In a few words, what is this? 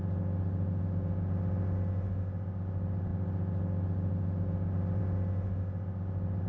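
ferry engine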